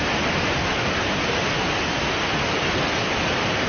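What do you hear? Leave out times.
Steady, loud rush of wind over a microphone mounted outside on a Comco Ikarus C42 ultralight in flight, with no engine tone standing out.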